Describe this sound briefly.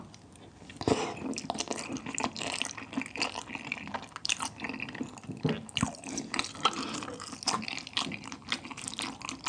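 Close-miked eating sounds: a wooden spoon stirring saucy flat glass noodles and rice in a small bowl.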